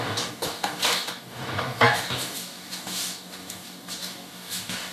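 Kitchen handling sounds: irregular knocks and clatter of things being picked up and set down, with one sharp knock about two seconds in, over a faint steady low hum.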